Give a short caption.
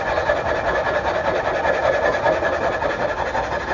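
Hand-held sandpaper rubbed rapidly back and forth over the flat of a steel cleaver blade, scouring rust and pitting from its surface.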